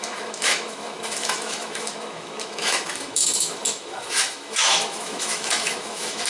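Cardboard box being opened by hand: scattered scraping and rustling of cardboard flaps and packing tape, in short irregular noises, the loudest about four and a half seconds in.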